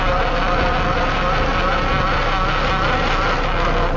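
Crab boat's engine and pot hauler running steadily while a trap line is hauled through the boom's block. The drone carries a wavering whine.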